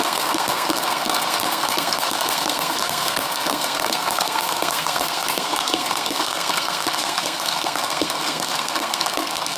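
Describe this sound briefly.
Audience applauding.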